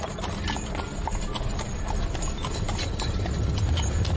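Horses' hooves clip-clopping at a brisk pace as they pull a horse-drawn carriage, several hoofbeats a second, over a low rumble that grows louder toward the end.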